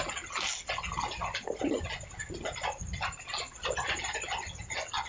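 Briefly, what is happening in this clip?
Close-miked eating sounds: a person chewing soft fried puri and curry with wet mouth clicks and smacks, and fingers tearing the bread and scooping gravy.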